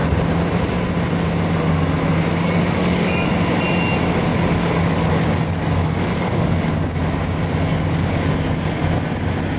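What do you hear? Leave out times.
Heavy diesel engines running steadily: a Caterpillar 375 excavator working under load as it digs rock and loads a Caterpillar 769D off-highway dump truck, with its idling truck alongside. A deep, even engine hum carries throughout.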